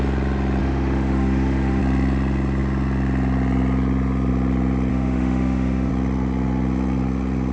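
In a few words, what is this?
vehicle engine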